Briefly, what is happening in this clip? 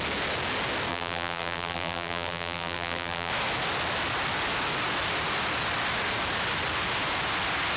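Former space shuttle main engine (RS-25) firing on a test stand: a loud, steady, unbroken rushing noise that holds at one level throughout.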